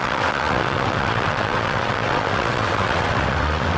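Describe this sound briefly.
Freeway traffic: a steady rush of cars and trucks passing.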